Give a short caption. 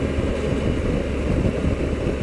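Triumph Explorer motorcycle's three-cylinder engine accelerating.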